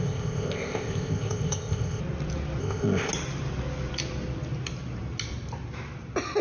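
A metal fork scraping and clicking on a ceramic plate as food is scooped up, a few light taps scattered through, over a steady low hum.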